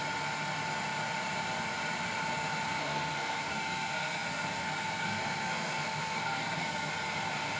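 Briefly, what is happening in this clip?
1200-watt electric heat gun running steadily, a constant rush of blown air with a steady whine from its fan, as it heats the bonded safety lens of a CRT to loosen the bond.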